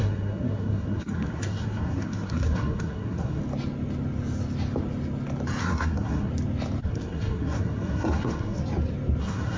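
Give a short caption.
Wooden spatula stirring and scraping a thick purple paste in a nonstick frying pan.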